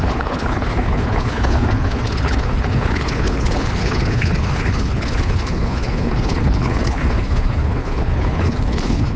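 Loud, steady wind buffeting on a moving action camera's microphone, with mountain bike tyres rolling over a dirt trail.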